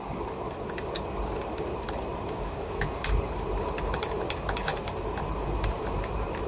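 Small Phillips screwdriver turning the tiny retaining screw of an M.2 NVMe SSD in a laptop's slot: faint, irregularly spaced clicks and ticks of the bit and screw.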